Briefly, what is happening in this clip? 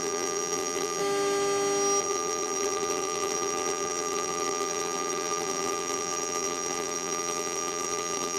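CNC router spindle running at speed with a steady whine while its cutter mills a shallow groove in a wood panel.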